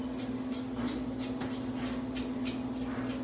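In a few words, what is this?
razor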